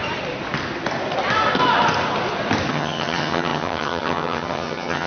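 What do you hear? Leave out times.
Basketball bouncing on a hardwood gym floor, irregular knocks as it is dribbled and passed, over indistinct voices of players and spectators.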